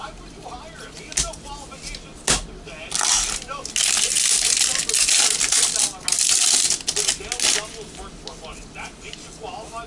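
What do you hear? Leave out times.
A few sharp taps.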